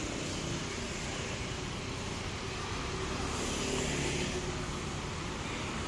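Urban street traffic: cars and motorbikes driving past at low speed, a steady hum of engines and tyres on asphalt, swelling a little about three and a half seconds in.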